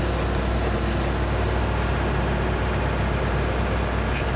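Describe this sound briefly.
A steady mechanical drone with a low hum, with a few faint clicks.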